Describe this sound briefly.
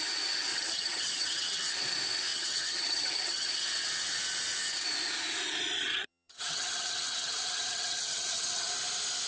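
Handheld electric marble cutter wet-cutting along the edge of a marble slab: a steady hiss with a high, even whine from the blade.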